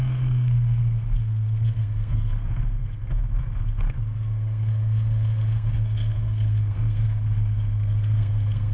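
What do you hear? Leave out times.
Motorcycle engine running steadily at cruising speed, a constant low drone that shifts only slightly in pitch.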